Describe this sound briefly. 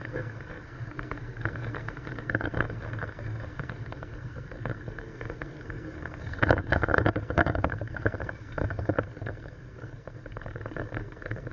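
Old car's engine running as it drives along a street, mixed with road and wind noise.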